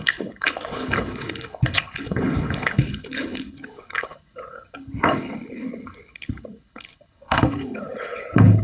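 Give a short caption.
Fingers mashing and mixing boiled white rice with runny masoor dal on a plate, making wet squishing and sticky clicking sounds.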